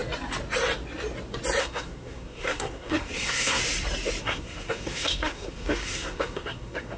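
Close-miked chewing of aged-kimchi rice wraps: wet mouth sounds and small clicks in an uneven rhythm, with a longer breathy hiss about three and a half seconds in.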